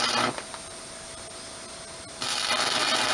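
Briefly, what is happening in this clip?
Electric arc welding on steel rebar: two spells of the arc's dense crackle.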